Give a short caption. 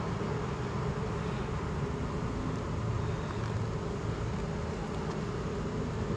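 Steady hum of a honeybee colony buzzing from an opened hive.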